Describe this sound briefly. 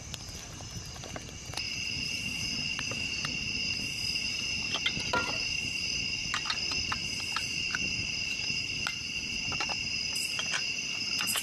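Night insects chirring steadily on two high notes, with scattered sharp clicks while the camp stove parts are handled.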